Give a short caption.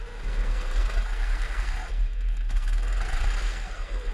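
Drift kart motors rising and falling in pitch over and over as the karts accelerate and back off, with several of them overlapping, over a constant deep rumble.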